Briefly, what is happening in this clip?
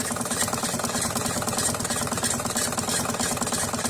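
Black domestic sewing machine running steadily at a fast stitch rate, sewing the folded side-slit edge of a kurti.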